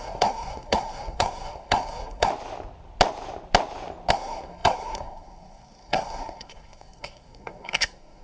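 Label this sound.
pistol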